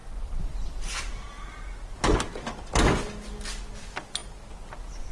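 Scattered clicks and knocks of hands working an antenna cable into place against a 4WD's bonnet edge, headlight and bull bar, with one heavier thump about two and a half seconds in.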